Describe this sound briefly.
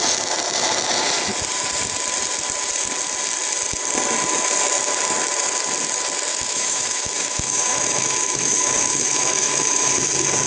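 Stick (arc) welding: a steady crackling hiss as a bead is run on steel plate.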